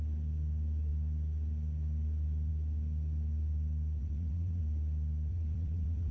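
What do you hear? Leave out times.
Airliner engines and cabin noise heard from inside the passenger cabin while the plane moves along the runway: a loud, steady low rumble with a slow throb in the hum.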